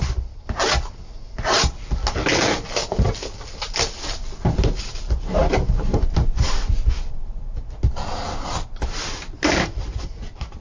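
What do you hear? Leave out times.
Hands handling and opening a cardboard trading-card box.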